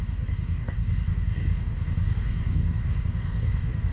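Motorcycle engine running with a steady low rumble, a faint wavering high whine on top.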